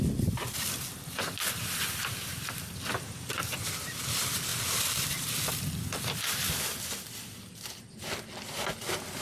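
Leafy branches rustling as they are handled and dropped onto a bamboo floor, with a scattering of sharp twig snaps and cracks.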